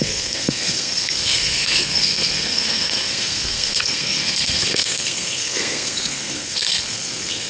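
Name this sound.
gorilla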